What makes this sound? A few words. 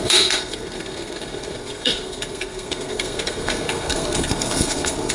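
spice shaker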